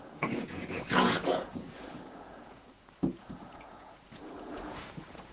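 Raccoons snarling and hissing at one another in harsh, noisy bursts, loudest about a second in, followed by a single short knock a little after three seconds.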